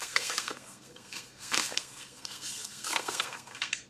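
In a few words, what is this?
packaging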